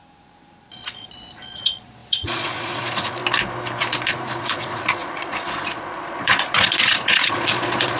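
Samsung induction cooktop beeping a few times as its touch controls are pressed, then a steady hum as it starts heating. Over the hum, a plastic bag crinkles and clicks as thawed soup broth is squeezed out into the pot.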